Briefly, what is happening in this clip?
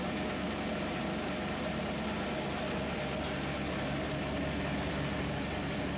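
434 cubic-inch small-block Chevy V8 with a Comp Cams hydraulic roller cam and a Quick Fuel Q-850 carburetor, running on an engine dyno at a steady idle, with no revving.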